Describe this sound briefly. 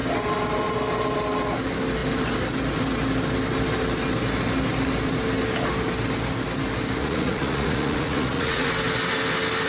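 Okuma MILLAC 800VH 5-axis machining center running: a steady mechanical hum with a constant high whine.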